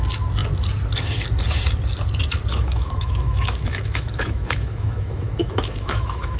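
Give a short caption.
A person chewing and biting fried pig intestine close to the microphone, with irregular crunches and mouth clicks.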